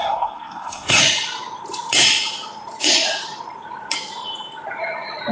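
Kitchen knife chopping through cucumber and striking the hard countertop: four sharp knocks about a second apart.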